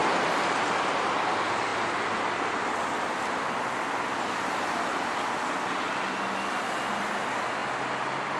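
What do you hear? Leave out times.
City road traffic.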